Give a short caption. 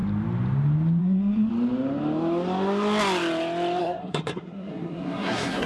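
Supercar engines pulling away past the curb in quick succession: a Ford GT's twin-turbo V6 passes close.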